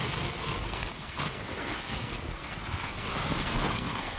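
Steady hiss of snow scraping under sliding snowboard edges on a slow downhill run, with wind rushing over the microphone.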